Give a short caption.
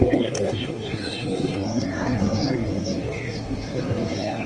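Domestic flying pigeons cooing, with other birds chirping high over them throughout.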